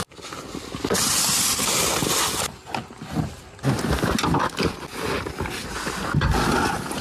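Rustling and bumping of backpacks and camping gear being pulled out of a vehicle's boot, with scattered clicks and knocks.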